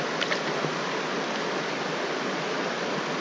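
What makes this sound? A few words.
stream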